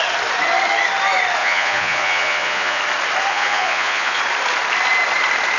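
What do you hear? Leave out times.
Concert audience applauding steadily throughout, with cheers and whistles rising over the clapping.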